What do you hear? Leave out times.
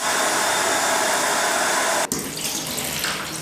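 Plastic food packets crinkling and rustling as they are handled.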